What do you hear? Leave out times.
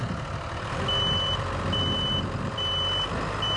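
Tractor engine running while a bale-stacking trailer is tipped up on end to stand a stack of big square straw bales.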